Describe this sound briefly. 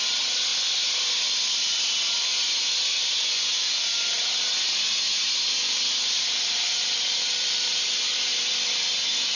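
Hydraulic diamond wall saw cutting reinforced concrete: a loud, steady grinding hiss, with a fainter whine that wavers up and down in pitch.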